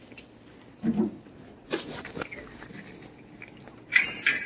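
Cat chewing and biting a treat, a few separate crunchy bites. Near the end, a louder burst of clattering with a faint metallic ring.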